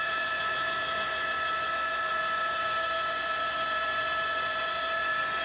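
Helicopter in flight, heard from inside the cabin: the engine and rotors make a steady, loud whine of several high tones over a constant rushing noise.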